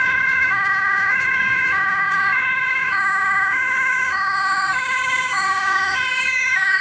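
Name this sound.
ambulance siren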